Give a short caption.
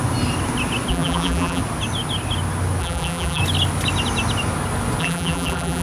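Young chicks peeping.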